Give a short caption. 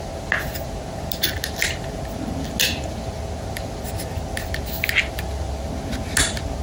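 Small chrome sockets of a Wera Tool-Check Plus set being handled and clicked onto their holder pins in the plastic case: a run of about seven light, sharp clicks at uneven intervals.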